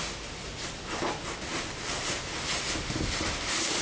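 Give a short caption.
Camping gear being handled: stuff sacks and clothing rustling, with irregular sharp clicks and thumps, over a steady background hiss.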